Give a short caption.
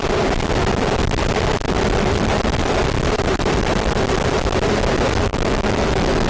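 Harsh noise wall: a dense, unchanging wall of distorted static at full volume.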